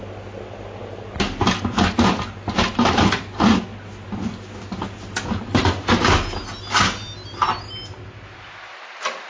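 Electric pressure cooker's lid being handled and twisted shut: a run of sharp clicks and clatters over a steady low hum, which stops near the end.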